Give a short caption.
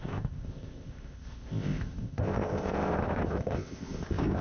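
Strong gusting wind buffeting the microphone on an exposed high-mountain ridge, surging and easing in waves.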